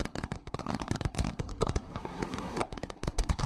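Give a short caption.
Aerial fireworks display: many shell bursts bang in quick succession with crackling.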